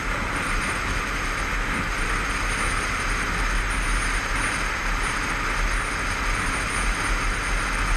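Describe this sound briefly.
Steady wind rush and road noise on a helmet-mounted camera at motorway speed, over the steady running of a Honda CBF500's parallel-twin engine.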